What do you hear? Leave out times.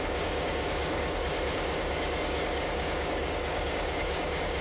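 NOHAB M61 diesel-electric locomotive's EMD 16-567 two-stroke V16 diesel engine running steadily and loud, with a fast, even low beat.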